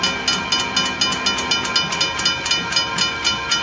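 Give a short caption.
Steam locomotive No. 58, a Wilmington & Western 0-6-0.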